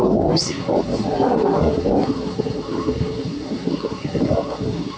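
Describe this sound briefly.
Wind buffeting a phone's microphone outdoors: uneven low rumbling throughout.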